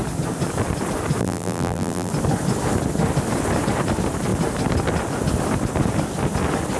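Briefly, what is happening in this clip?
Wind noise on the microphone held out beside a moving train, over the running sound of LMS Black Five steam locomotive 45379 and its train. It is a steady, fluttering rush, heaviest in the low end.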